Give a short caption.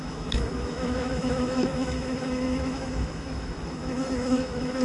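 A honeybee buzzing close to the microphone.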